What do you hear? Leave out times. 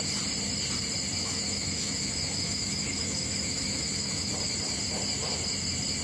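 Steady high-pitched chorus of night insects such as crickets, a continuous trill in several layers.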